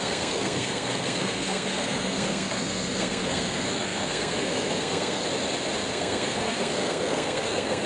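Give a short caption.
Locomotive-hauled passenger train entering a station and rolling past along the platform at close range: a steady, loud noise of wheels and coaches running by.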